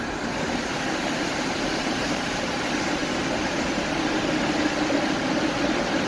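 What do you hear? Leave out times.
Car running on the road.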